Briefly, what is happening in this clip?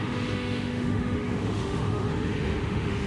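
A New Holland FX60 self-propelled forage harvester chopping maize, with a tractor and silage trailer running alongside: a loud, steady engine drone.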